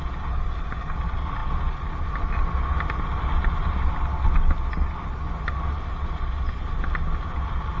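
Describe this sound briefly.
Steady low wind rumble on a helmet camera's microphone during a bicycle ride, with riding noise and scattered light ticks.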